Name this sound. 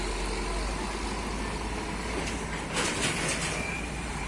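truck engine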